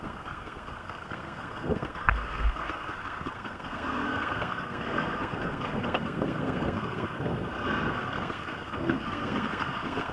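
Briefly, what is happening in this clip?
Off-road trail motorcycle running at low revs over a rocky track.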